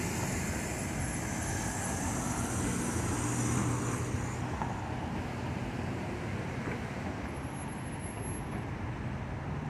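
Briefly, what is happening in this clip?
Street traffic.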